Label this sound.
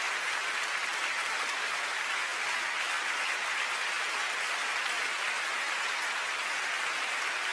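applause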